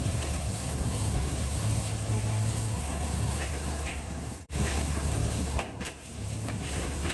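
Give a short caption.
Mee goreng frying in a wok on a gas burner: a steady low burner rumble under the sizzle, with the metal ladle and spatula knocking and scraping against the wok.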